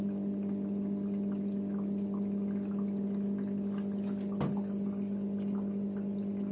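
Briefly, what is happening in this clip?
Cookology CMDW2 tabletop dishwasher filling with water: a steady low hum from the machine.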